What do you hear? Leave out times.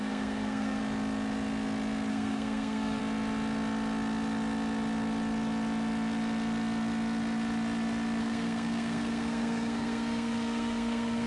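Matra Jet 6's Renault Gordini 1296 cc four-cylinder engine heard from inside the cockpit.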